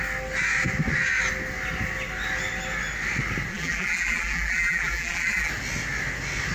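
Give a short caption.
A flock of house crows cawing, short calls coming in clusters of several at a time and overlapping through the whole stretch.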